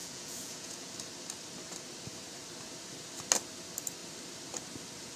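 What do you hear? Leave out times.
Scattered sharp clicks and taps from a laptop's trackpad and keys over a steady hiss.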